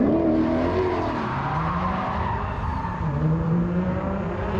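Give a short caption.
Drift car sliding through a turn, its engine revving up and down as the throttle is worked, over steady tire skid noise.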